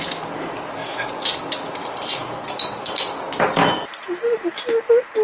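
Cutlery and tableware clinking as a table is laid, with one louder knock about three and a half seconds in. A few short pitched squeaks follow near the end.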